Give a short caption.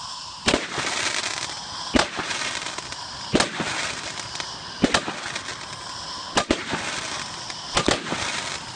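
Orion 'Black Spider' 36-shot rocket firework battery firing.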